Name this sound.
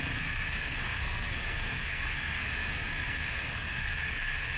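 motorcycle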